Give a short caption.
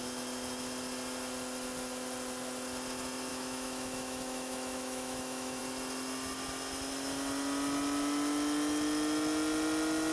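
Honda CBX1000's air-cooled inline-six through a modified Marving 6-into-2 exhaust, heard from the bike while riding.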